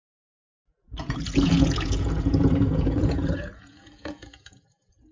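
Water draining down a drain: a loud rush of water starting about a second in, fading out after about three seconds of full flow, with a few faint last sounds near the end.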